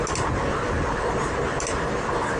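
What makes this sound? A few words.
computer mouse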